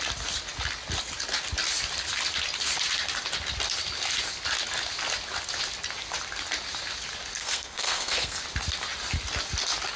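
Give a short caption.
Several puppies crunching and chewing dry kibble: a dense crackle of small clicks.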